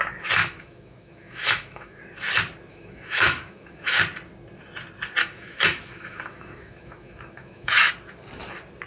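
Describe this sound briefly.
Santoku knife slicing fresh ginger on a thin plastic cutting board.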